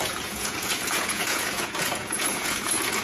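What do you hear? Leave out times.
Plastic packaging and cardboard being rustled and crinkled by hand as a part is unwrapped.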